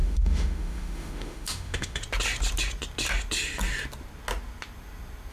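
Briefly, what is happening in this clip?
3D-printed plastic prop parts and hand tools being handled on a workbench: scattered clicks, knocks and short scrapes as the parts are fitted together and set down.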